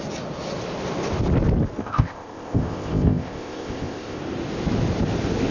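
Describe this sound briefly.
Storm wind gusting hard and buffeting the microphone: a loud, uneven rumbling rush that swells and eases, with a few sharp clicks.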